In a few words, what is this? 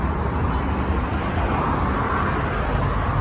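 traffic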